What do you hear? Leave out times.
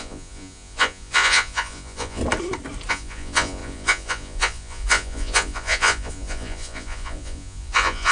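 Screwdriver clicking and scraping against the plastic housing of a McCulloch Mini Mac 30 chainsaw as it is taken apart.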